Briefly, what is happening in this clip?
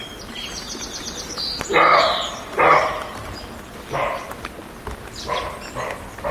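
Sheep bleating.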